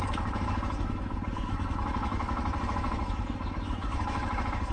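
Royal Enfield Himalayan's single-cylinder engine running steadily under way, with an even, low, pulsing exhaust beat.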